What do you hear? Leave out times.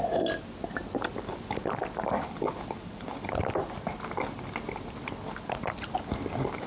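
A person biting and chewing kkul-ppang (Korean honey-glazed bread sprinkled with sesame seeds): irregular crunching and mouth clicks.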